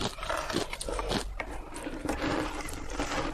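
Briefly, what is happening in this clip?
Close-miked chewing and crunching of matcha-dusted ice, two people's eating sounds layered together: a dense, continuous run of crisp crunches and cracks.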